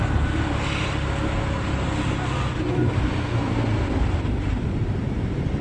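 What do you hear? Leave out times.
Motorbike riding through city traffic.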